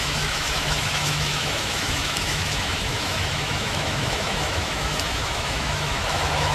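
Steady rain falling, with faint scattered ticks of drops.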